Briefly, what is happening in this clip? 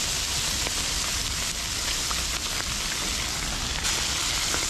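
Masala-coated Indian mackerel (ayala) sizzling steadily on a hot flat iron griddle.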